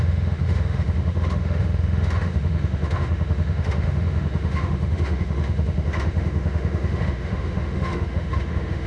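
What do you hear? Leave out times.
Small engine of a Southern Railway M9 track speeder running steadily as the car travels along the line, with irregular clicks and clacks from the wheels and car body.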